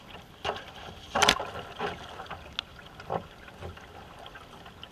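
Canoe paddles stroking through river water, with a short splash at each stroke, several of them at irregular intervals. The loudest is a sharp hit about one and a half seconds in.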